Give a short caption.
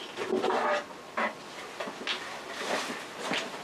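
Scattered knocks, clicks and rustles of gear being handled while a face shield is fetched and put on. There is no machine running.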